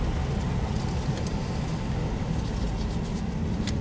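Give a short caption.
Car cabin noise while driving: a steady low rumble of engine and tyres on the road, with scattered light rattling clicks.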